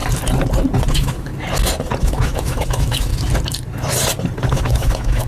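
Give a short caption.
Close-miked eating sounds sped up to double speed: a hand squishing and scraping rice and curry across a metal tray, with chewing and wet mouth clicks.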